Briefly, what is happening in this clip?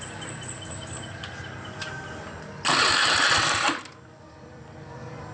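Suzuki Nex automatic scooter being started.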